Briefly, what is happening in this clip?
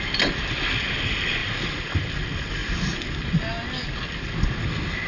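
Steady rush of wind and water around a J30 racing sailboat under sail, with low wind noise on the microphone. A few sharp knocks from the deck gear.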